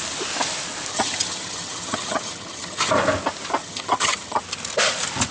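Hens clucking faintly, mixed with scattered clicks and rustles and two sharp knocks, about three and a half and four and a half seconds in.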